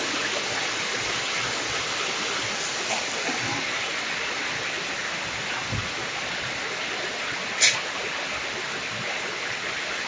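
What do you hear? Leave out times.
Heavy rain falling steadily on the pond's water surface, an even hiss.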